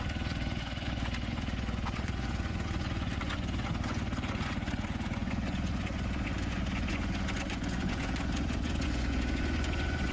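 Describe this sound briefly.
Apollo mini tractor engine running steadily under load, driving a rotary implement that churns soil for earthing up sugarcane. A thin, steady high whine runs through the engine sound.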